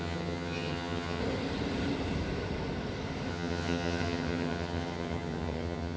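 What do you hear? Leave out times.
PKP Intercity passenger coaches rolling past along the platform: a steady rumble of steel wheels on rail with faint wheel squeal.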